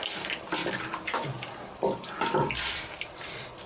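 Wooden spoon stirring liquid stew in a stainless steel kettle, with irregular sloshes and scrapes against the pot as flour is worked into the broth.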